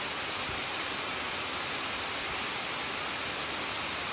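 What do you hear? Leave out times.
Heavy rain falling steadily on a tin roof, a dense even hiss that holds at one level throughout.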